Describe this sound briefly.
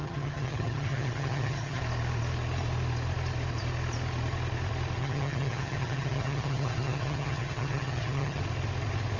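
Engine of a slowly moving vehicle running steadily, a constant low hum that does not change pace.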